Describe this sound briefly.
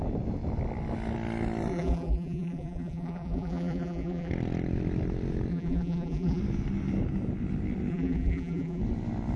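Racing motorcycles, TVS Apache 200s, running on track, the engine pitch climbing and dropping again and again as the revs rise and fall through the gears.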